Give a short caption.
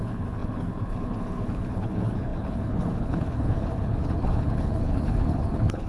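Motorhome engine and road noise heard inside the cab while driving, a steady low hum.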